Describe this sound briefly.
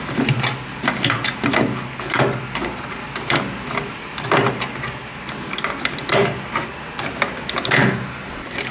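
Hand-cranked 3D-printed plastic polar bear and seal automaton running.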